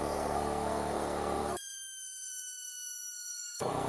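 Makita XGT 40V cordless Quiet Series compressor's brushless motor and pump running steadily while it fills its tank from empty toward 135 PSI. For about two seconds in the middle this gives way to a high tone slowly falling in pitch, where the run is fast-forwarded, before the normal running sound returns.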